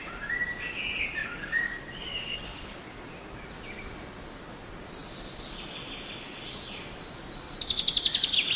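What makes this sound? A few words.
bird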